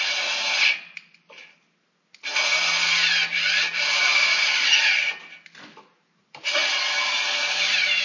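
Electric exhaust bypass valve's actuator motor whirring as it drives the butterfly flap open and shut. It runs three times: once stopping about a second in, again from about two and a half to five seconds, and again from about six and a half seconds on. The valve is working correctly.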